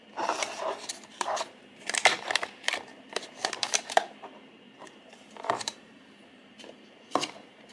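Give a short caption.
A paper carrier bag rustling and plastic takeaway containers being handled and set down on a wooden desk, in irregular crinkles and clicks with short pauses between.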